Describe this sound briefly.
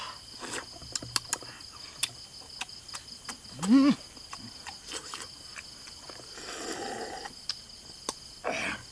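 Steady high chirring of night insects, with small clicks of a bamboo skewer picking at grilled snail shells and eating noises: slurps and chewing.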